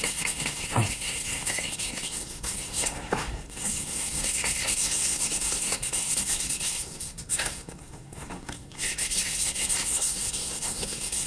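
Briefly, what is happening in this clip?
Rusty steel head of an old sugar breaker (chipping hammer) being scrubbed by hand with a wet blue abrasive pad.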